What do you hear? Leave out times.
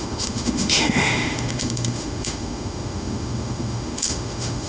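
Small clicks and scrapes of hard plastic model-kit parts being handled as a tight-fitting part is worked loose.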